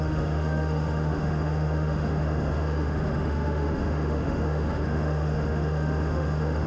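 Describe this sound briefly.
Suzuki DL650's V-twin engine running at a steady cruising speed, heard from the moving motorcycle, with a constant rush of wind and road noise.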